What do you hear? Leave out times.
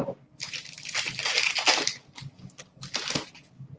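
A trading-card box and its packs being handled and a pack wrapper ripped open: a run of short crinkling crackles.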